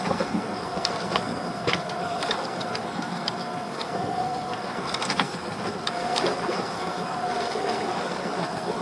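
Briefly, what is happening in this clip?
Small open boat drifting at sea, with water lapping at the hull, a steady hum underneath and scattered light knocks.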